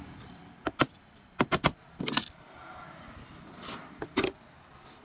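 Sharp metallic clicks and clinks in small quick groups as an alternator stator's iron core and copper windings are handled and turned over on a workbench.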